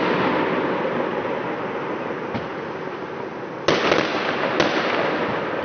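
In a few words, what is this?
fireworks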